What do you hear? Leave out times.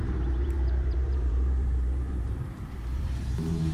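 Steady low rumble of wind and road noise on the microphone of a camera riding on a bicycle, mixed with the engines of motorcycles and cars travelling alongside.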